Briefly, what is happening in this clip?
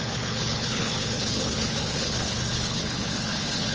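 BNSF freight train passing: diesel locomotive engines running and a line of covered hopper cars rolling by with steady wheel-on-rail noise.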